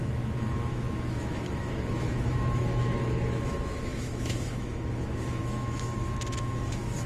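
A steady low machine hum with a faint high whine over it, and a few light knocks and rustles about four and a half seconds in.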